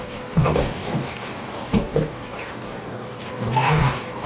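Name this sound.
dog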